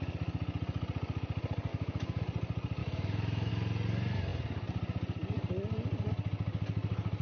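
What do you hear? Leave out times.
Single-cylinder motorcycle engine running at low revs, chugging in quick even pulses while the bike is ridden slowly over a rocky dirt track.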